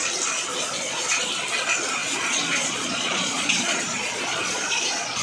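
Heavy rain pouring onto a flooded road, a steady hiss with crackling spatter from drops hitting standing water.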